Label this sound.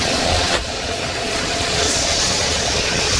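drill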